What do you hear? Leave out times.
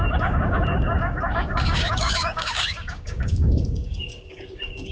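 Birds calling around a waterhole: long runs of rapid repeated trilling notes, short high whistles, and several bursts of shrill chattering.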